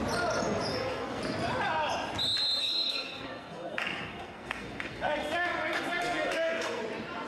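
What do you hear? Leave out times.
Basketball dribbling and shoes on a hardwood gym floor, with spectators' voices echoing through the gymnasium.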